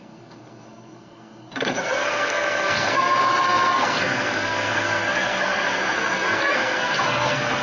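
Tormach PCNC 770 mill's spindle, fitted with an auto-reversing tapping head, starting up about one and a half seconds in and then running steadily with a mechanical whine. There is a single sharp clunk about six and a half seconds in.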